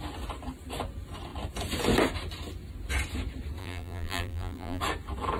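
Scissors cutting through a sheet of paper: faint, scattered snips about once a second, one sharper snip about two seconds in.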